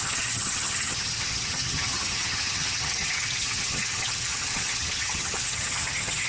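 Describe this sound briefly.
Chicken pieces sizzling steadily as they fry in hot oil, stirred with a wire-mesh skimmer that adds scattered clicks.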